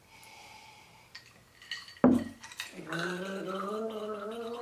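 A woman gargling a mouthful of drink to ease a mouth burning from ghost-pepper and habanero popcorn. There is a sudden loud sound about two seconds in, then a steady, slightly wavering gurgle from about two and a half seconds in.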